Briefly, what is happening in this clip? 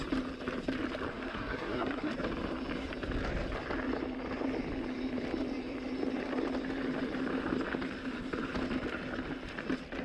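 Mountain bike riding down a loose, rocky dirt trail: tyre and trail noise with bike rattle, over a steady droning hum.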